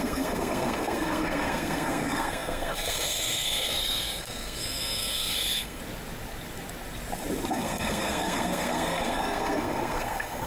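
Scuba diver breathing through a regulator underwater. About two breath cycles, each a hiss from the regulator and a burble of exhaled bubbles.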